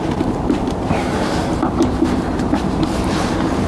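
A few light, irregular clicks and taps of a screwdriver with a T27 Torx bit working loose the screws of a Harley-Davidson Sport Glide's air cleaner cover.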